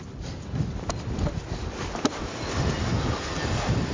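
Horse trotting over ground poles on a sand surface: a rhythmic low thudding and rumble of hoofbeats and movement. Two short, sharp clicks come about a second apart.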